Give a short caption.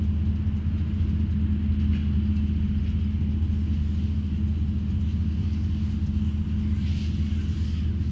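Fendt tractor running steadily as it pulls a McHale Fusion round baler-wrapper through the rows.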